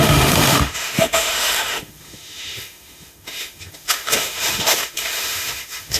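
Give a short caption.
Cardboard pizza box being opened and handled.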